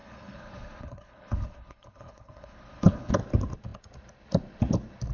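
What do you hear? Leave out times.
Typing on a computer keyboard.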